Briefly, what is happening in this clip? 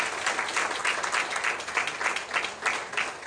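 Audience applauding: many hands clapping, breaking out suddenly and holding steady.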